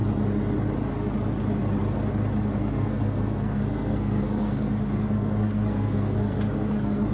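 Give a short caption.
Riding lawn mower engine running steadily at a constant pitch while the mower picks up dry leaves.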